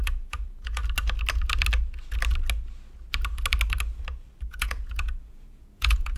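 Typing on a computer keyboard: quick runs of keystrokes with short pauses, a gap of about a second, then a last burst near the end.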